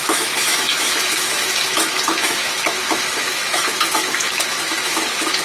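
Sliced onions and cumin seeds sizzling in hot oil in a stainless steel pan for a tadka, with a steady hiss. A fork stirring them clicks and scrapes against the metal pan many times.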